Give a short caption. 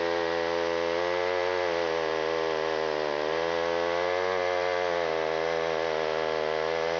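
Stihl 090 two-stroke chainsaw running at full throttle through a long cut in a big log, its note steady with slight wavering under load.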